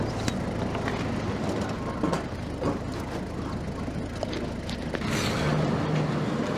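School bus idling, with scattered clicks and knocks from its door and fittings. A short hiss comes about five seconds in, after which the engine hum steadies.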